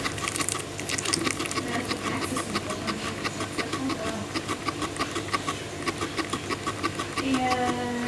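Guinea pig chewing hay close to the microphone: rapid, even crunching clicks, several a second.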